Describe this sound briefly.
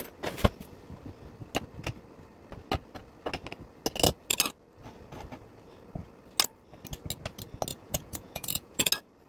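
Kitchen knife slicing green tomatoes on a wooden butcher-block cutting board: irregular clicks and knocks of the blade on the board, with scrapes and handling.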